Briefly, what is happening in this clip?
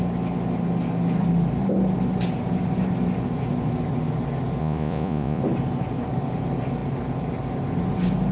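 A steady electrical hum runs throughout.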